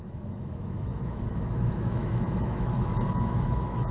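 Car road noise heard from inside the cabin on a wet motorway: a low rumble of engine and tyres that grows steadily louder.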